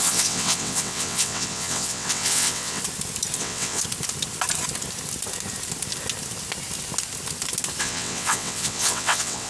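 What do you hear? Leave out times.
Open wood campfire crackling: irregular sharp pops and snaps over a faint steady hiss.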